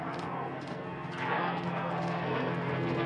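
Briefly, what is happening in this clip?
Four Spitfires flying past in close formation.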